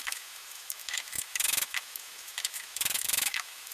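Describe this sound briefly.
Hammer tapping a steel chisel to drive a bearing out of a Polaris ATV rear axle carrier, metal on metal. The taps are light and irregular, mixed with short scrapes as the chisel shifts against the bearing's inner race.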